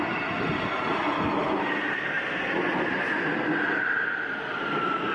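Warsaw Metro train pulling into the platform: an electric motor whine falls steadily in pitch as the train slows, over the steady rumble of the wheels on the track.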